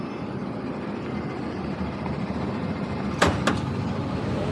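Steady background hum, with two sharp clacks close together about three and a half seconds in as a boxed meal tray is taken out of the collection slot of a meal vending machine.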